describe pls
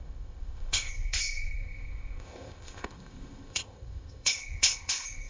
Sound effects > Objects / House appliances
Junkyard Foley and FX Percs (Metal, Clanks, Scrapes, Bangs, Scrap, and Machines) 132
Clang, Dump, dumping, Machine, Metal, Metallic, rubbish, scrape